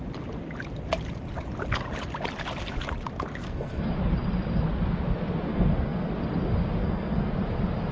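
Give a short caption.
A fish thrashing in a landing net at the water's surface.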